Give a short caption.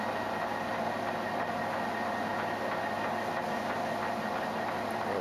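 Voest DA210 engine lathe running steadily under power, a constant mechanical hum and whine made of several steady tones.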